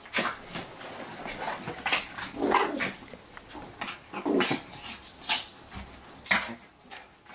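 Dog giving several short barks and growls in separate bursts while play-fighting with a ferret.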